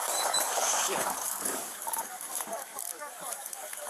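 Body-camera audio cutting in abruptly from dead silence: a loud burst of rustling movement noise on the microphone for about the first second, then indistinct shouted voices of officers.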